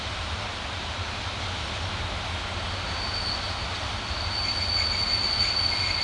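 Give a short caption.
Electric locomotive and its train approaching along a station track, wheels squealing.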